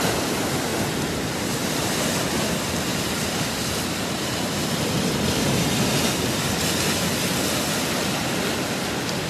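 Steady rush of wind on the microphone mixed with ocean surf, swelling a little about five and a half seconds in.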